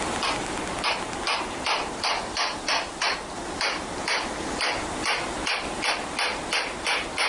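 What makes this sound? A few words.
gunshot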